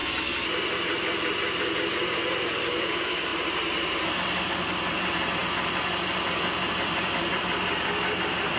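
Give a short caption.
Band sawmill running, its engine and saw head making a steady mechanical noise.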